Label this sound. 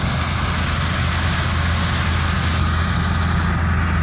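combine harvester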